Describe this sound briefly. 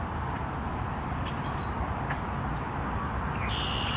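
Rusty blackbird giving short, high-pitched notes several times.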